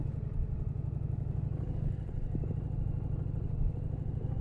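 Indian Challenger's V-twin engine running at a low, steady pace as the motorcycle rolls slowly over a dirt track, with a few light knocks about halfway through.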